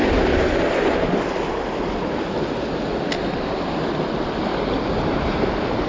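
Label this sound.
ocean waves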